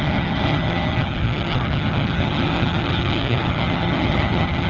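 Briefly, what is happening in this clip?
Diesel engine of a John Deere tractor-mounted Standard combine harvester running steadily under load as it works through deep mud, a loud low drone with a faint high whine that drifts up and down in pitch.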